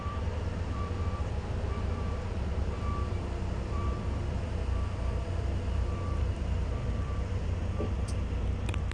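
Heavy diesel truck engine rumbling steadily as a loaded Volvo dump truck approaches and passes. A faint beeping alarm repeats about once a second throughout, and a few sharp clicks come near the end.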